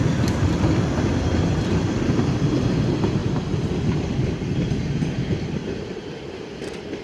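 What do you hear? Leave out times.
Horn of a Boston MBTA 01400-series Red Line subway car sounding a few short blasts.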